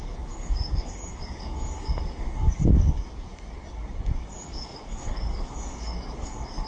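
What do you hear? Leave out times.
Small birds chirping and singing in short repeated phrases, over low rumbling gusts of wind on the microphone.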